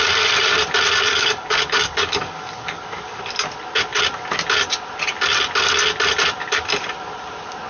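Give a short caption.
Bernina sewing machine stitching thin leather in repeated short runs, stopping and starting as the piece is turned around a curved seam.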